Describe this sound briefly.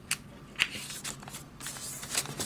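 Sheet of origami paper being folded and creased by hand: irregular rustles and short crisp strokes as fingers bend the flaps in and press the creases flat.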